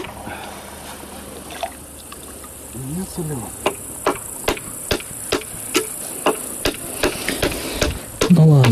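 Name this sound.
hammer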